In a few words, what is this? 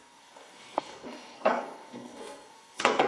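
knocks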